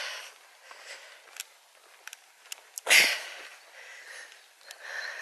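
A person breathing audibly close to the microphone while walking: three or four soft breaths a second or two apart, with a few faint clicks between them.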